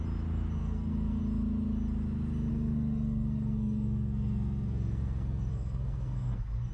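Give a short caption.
Kenworth truck's diesel engine heard from inside the cab.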